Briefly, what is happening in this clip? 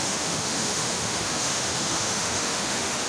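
Muddy floodwater of the swollen Neelum River rushing and churning past close by, a loud steady roar of turbulent water.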